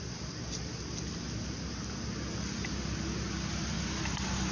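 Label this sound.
motor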